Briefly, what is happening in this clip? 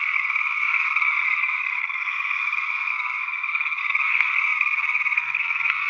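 A dense chorus of gray treefrogs trilling, many calls overlapping into a continuous, unbroken wall of sound.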